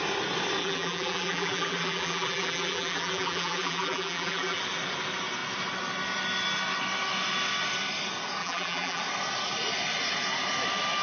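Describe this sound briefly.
Large RC scale EC-135 model helicopter running on its Jakadofsky Pro Turbine: a steady turbine whine over rotor and air noise.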